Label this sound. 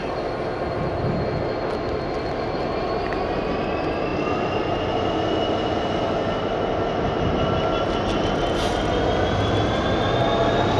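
diesel locomotive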